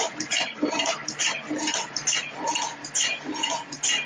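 LL 551+T automatic single-end wire cut, strip, twist and crimp machine cycling: a quick, even run of mechanical clacks, about three a second.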